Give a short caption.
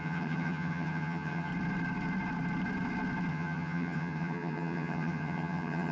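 Motorcycle engine running steadily while riding at a constant speed, heard from the rider's position on the bike.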